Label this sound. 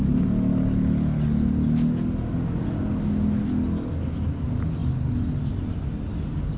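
vehicle engine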